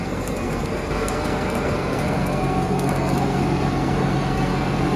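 A fishing boat's engine running steadily: an even, low drone.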